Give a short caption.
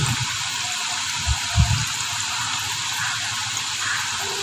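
Batter-coated cauliflower florets deep-frying in hot oil: a steady sizzle with scattered small crackles and pops.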